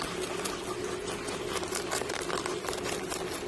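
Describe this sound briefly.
Rabbit chewing crisp lettuce leaves up close: rapid crunching clicks in runs, with short pauses between them, over a faint steady hum.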